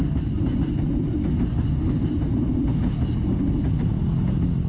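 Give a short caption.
Dense motorcycle and car traffic, engines running and pulling away across a railway level crossing.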